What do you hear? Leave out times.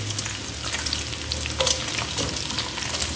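Chopped bacon frying in its own rendered fat in a pan, sizzling steadily with many small crackles, as sliced onion is dropped in.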